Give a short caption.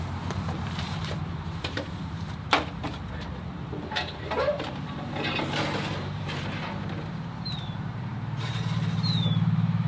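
Outdoor background.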